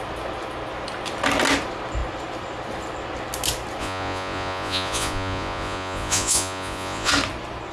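Cooked crab shell cracking and snapping as it is broken apart by hand: a handful of short, sharp cracks and clicks at irregular intervals.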